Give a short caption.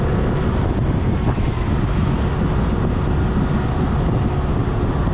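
Steady road noise from a car driving along a highway: tyre and wind noise with an engine hum that drifts slowly in pitch.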